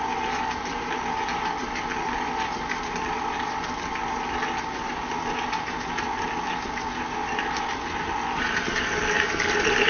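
KitchenAid Artisan stand mixer running steadily, its flat beater creaming butter and sugar in the steel bowl. A higher tone joins the motor hum near the end.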